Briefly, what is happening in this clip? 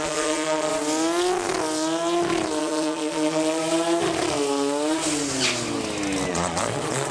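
Toyota Starlet drag cars: an engine revving hard through a tyre-squealing burnout.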